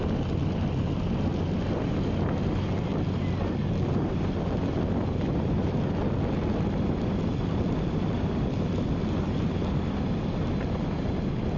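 Motorcycle cruising at a steady speed: its engine running evenly under a constant rush of wind on the microphone.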